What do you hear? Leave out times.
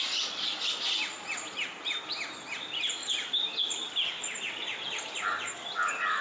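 Songbirds chirping and calling, many short overlapping notes.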